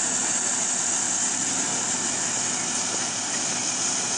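Heavy diesel road-construction machines idling, a steady continuous engine sound with no changes in speed.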